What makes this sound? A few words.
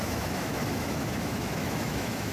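ocean surf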